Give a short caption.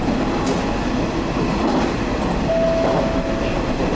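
Diesel railcar running along the line, heard from inside the front of the car.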